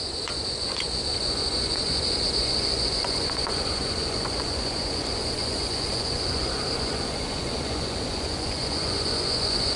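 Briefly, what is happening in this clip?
A steady, high-pitched night insect chorus, with a few faint clicks scattered through it.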